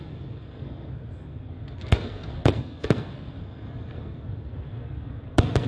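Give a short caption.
Fireworks display: aerial shells bursting with about a dozen sharp, irregularly spaced bangs, several in quick clusters, over a continuous background rumble.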